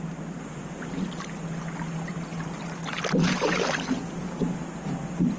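A hooked bass thrashing and splashing at the surface beside a boat for about a second, midway through, followed by a few short knocks as it is swung aboard. A steady low hum runs underneath.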